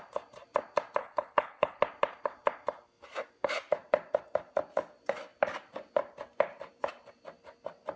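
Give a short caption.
Cleaver rapidly chopping garlic on a cutting board, mincing it fine.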